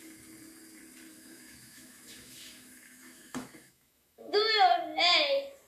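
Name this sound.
child voice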